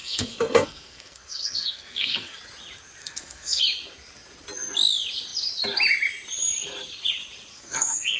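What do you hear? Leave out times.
Many birds chirping and calling in short, quick, overlapping notes, with a few sharp knocks of cookware.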